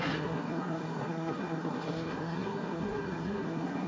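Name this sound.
oven door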